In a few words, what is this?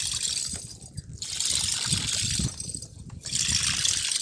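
water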